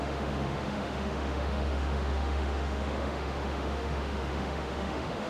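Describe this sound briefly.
Mountain waterfall cascading over rocks: a steady, loud rush of water with a deep low rumble underneath.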